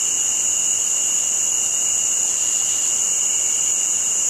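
Insects droning steadily at a high pitch, with a fainter, lower second tone beneath and a soft hiss.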